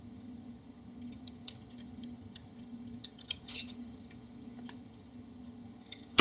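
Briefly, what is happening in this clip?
Scattered metallic clinks and rattles of a steel stud, nut and small hand tools being handled and set down on a metal-topped workbench.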